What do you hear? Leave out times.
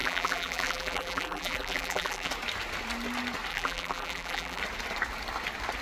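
Theatre audience applauding a curtain call.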